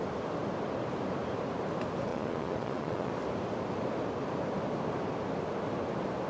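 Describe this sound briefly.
River rapids rushing.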